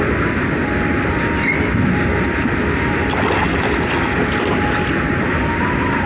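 Steady outdoor background noise, with a brief splashy rush about three and a half to five seconds in as a cast net is flung out and lands on the pond water.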